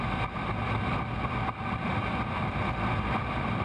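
Boeing 777 freighter's twin GE90 turbofans at takeoff thrust during the takeoff roll: a loud, steady rush with a high fan whine on top, over a low rumble of the main gear rolling on the runway.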